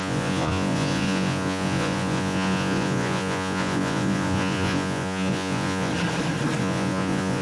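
Hands scrubbing and lathering wet, shampooed hair over a sink, with a wet squishing, over a steady low rumble. There is one sharp knock about half a second in.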